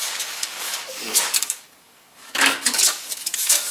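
Steel tape measure being pulled out and handled against a car's underbody: irregular clicking, rattling and scraping of the blade, with a short drop-out a little past halfway.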